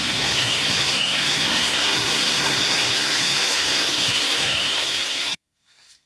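Electric hand mixer running as it beats softened butter in a stainless steel bowl, a steady motor whine that wavers slightly in pitch. It cuts off suddenly near the end.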